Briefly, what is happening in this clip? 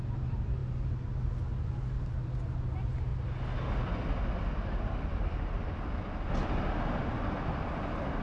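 City street sound of traffic rumbling past, with a bus and people talking nearby.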